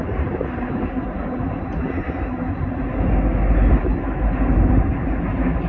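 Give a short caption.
Norfolk Southern freight train crossing a steel truss bridge.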